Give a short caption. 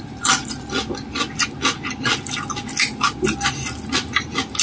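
Close-miked chewing of rice and steamed fish, with many irregular wet mouth clicks and smacks.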